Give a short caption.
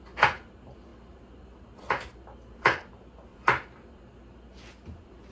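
Kitchen knife chopping carrots on a wooden cutting board.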